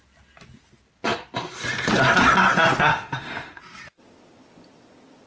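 A person laughing, a pulsing burst of laughter lasting about three seconds.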